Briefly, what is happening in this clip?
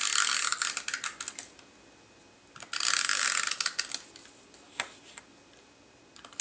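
Hand-held adhesive tape runner drawn along the edges of a cardstock panel, laying down a strip of adhesive.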